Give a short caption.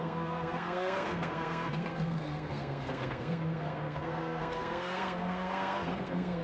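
The 500 hp 2.0-litre turbocharged four-cylinder of a Lancia Delta HF Integrale EVO Proto, heard from inside the cabin at race pace. The revs climb hard several times and drop back sharply with quick sequential-gearbox shifts.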